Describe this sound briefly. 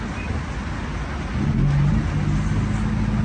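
Scania truck engine heard from inside the cab, running with a steady low hum.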